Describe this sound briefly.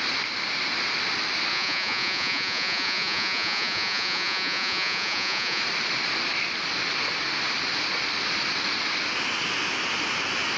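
River water rushing.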